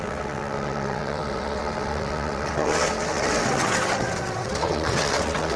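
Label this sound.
skid steer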